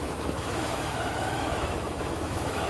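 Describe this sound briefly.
Vehicle engine running with steady low road rumble while travelling along an unpaved dirt road, with a few sharp clicks and rattles.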